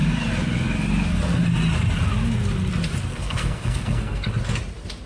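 A motorcycle engine running as the rider pulls up at low speed, then stopping about five seconds in. A few light clicks follow near the end.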